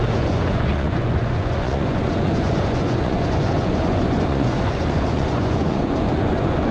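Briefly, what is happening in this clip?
Go-kart's Predator 212 single-cylinder four-stroke engine running at full throttle.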